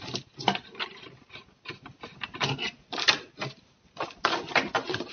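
Plastic cover of a Panasonic multipoint electric water heater being handled, opened and lifted off by hand: irregular clicks, knocks and scraping of plastic.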